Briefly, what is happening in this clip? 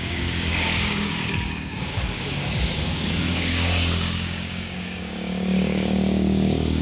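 Road traffic going past close by: motorcycles and cars running along the street.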